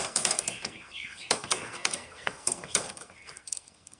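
Quick plastic clicks and rattles from hands handling the inside of an Epson XP-4100 printer while removing its packing. The clatter is loudest right at the start and thins out and quietens near the end.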